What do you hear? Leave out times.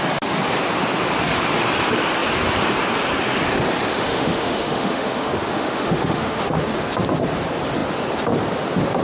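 River water rushing over shallow rapids.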